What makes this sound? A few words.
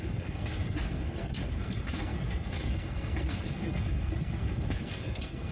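stationary engine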